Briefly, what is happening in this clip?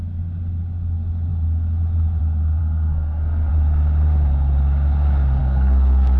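Heavy Hino dump trucks' diesel engines running as they drive past on a dirt hauling road.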